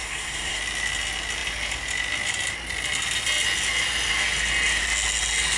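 Two 00 gauge model Lord of the Isles single-wheeler locomotives double-heading a short rake of coaches: a steady electric-motor whine with fine clicking and clatter from the wheels on the track, growing steadily louder as the train comes closer.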